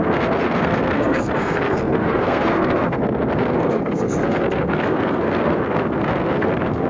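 Loud, steady wind buffeting the microphone: a continuous rushing noise that flutters unevenly.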